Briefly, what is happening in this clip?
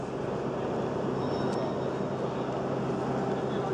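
A crowd's chatter blending into a steady murmur, over a constant low hum.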